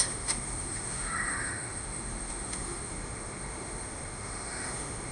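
Crows cawing twice, one call about one and a half seconds in and another near the end, over a steady high-pitched insect drone. A few light clicks just at the start.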